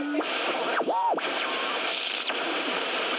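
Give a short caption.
Sony ICF-6800W shortwave receiver's speaker giving a steady hiss of static while the tuning knob is turned, with short whistles sliding in pitch and brief dropouts as it passes signals.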